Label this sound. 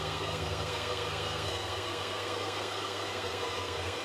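machine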